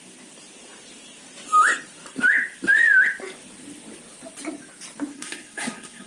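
Someone whistling three short notes about two to three seconds in, each sliding upward, the last one wavering before it rises.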